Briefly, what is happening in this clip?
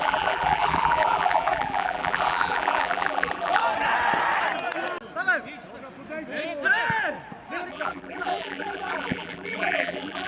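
Men shouting over one another on a football pitch, players and touchline spectators calling out during play. The shouting is loud in two long stretches, with scattered quieter calls in between.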